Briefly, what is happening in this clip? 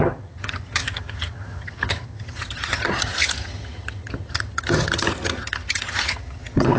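Hands working at a wooden bench.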